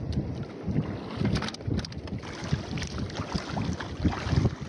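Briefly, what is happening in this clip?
Strong wind buffeting the microphone in rapid, uneven gusts, over the wash of shallow seawater.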